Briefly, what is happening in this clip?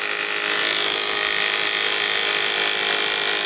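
Electric hair clippers buzzing steadily as they cut short hair on the side and back of a head, the pitch shifting slightly now and then as the blade works.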